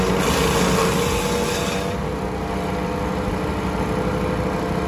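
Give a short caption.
Jonco MC40 wood chipper's 196 cc, 6.5 HP single-cylinder engine running steadily.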